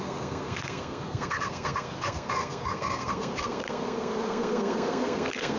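Steady insect-like buzzing, with scattered sharp ticks that come in a quick run between about one and three seconds in.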